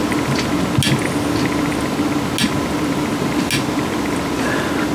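Three light, sharp clicks, spaced a second or so apart, from a rotary fly-tying vise and tools being handled, over a faint steady hum.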